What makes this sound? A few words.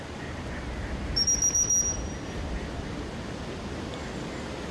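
dog whistle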